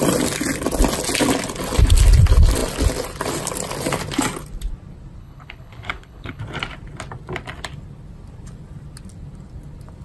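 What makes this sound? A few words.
soap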